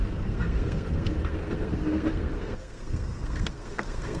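Mountain bike rolling downhill over a rocky trail: wind rumbling on the microphone, tyres crunching over loose stones, and scattered clicks and rattles from the bike, with a faint whine coming and going.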